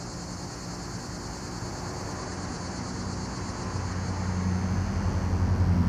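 Steady high-pitched buzz of insects, with a low engine drone that grows louder over the second half.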